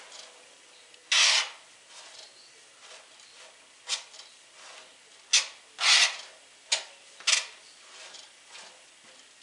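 Metal fork scraping breadcrumbs off a flexible plastic cutting mat onto a plate, in about half a dozen short, uneven scrapes with pauses between.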